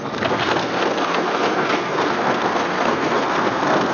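Large audience applauding: dense, steady clapping that builds over the first half-second and then holds.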